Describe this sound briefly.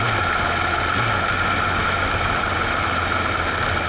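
Motorcycle engine running at road speed with wind and road noise, mostly steady, with small changes in pitch now and then.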